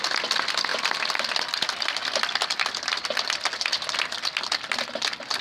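Crowd applauding with many irregular hand claps.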